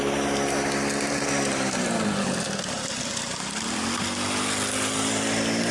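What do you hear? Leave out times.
Small engine of a drift vehicle running and being revved.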